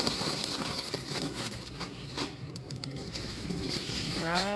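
Plastic potato-chip bags crinkling and crackling as they are handled and dropped into a shopping cart. A short rising voice sound comes near the end.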